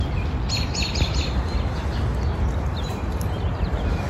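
Small birds chirping, with a quick run of four short high chirps about a second in and a few scattered ones after, over a steady low outdoor rumble.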